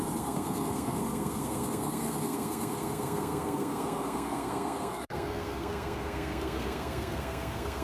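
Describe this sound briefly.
Green Field Crop King 120 crawler combine harvester running steadily under load while cutting paddy.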